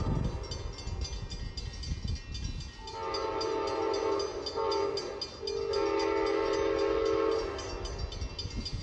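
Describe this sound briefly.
Locomotive multi-chime air horn sounding a series of long and short blasts.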